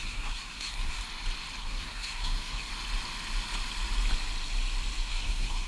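Creek water trickling through a beaver dam, under a steady low rumble on the microphone, with a few light snaps and clicks of dam sticks.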